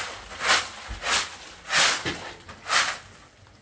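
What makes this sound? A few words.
scraping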